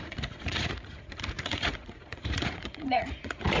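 Clear plastic snack bag crinkling in short irregular bursts as it is cut open with scissors and pulled apart, the loudest crackle coming shortly before the end.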